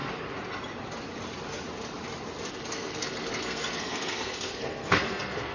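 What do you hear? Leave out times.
Two-wire fully automatic chain link fence weaving machine running: a fast, continuous mechanical clatter.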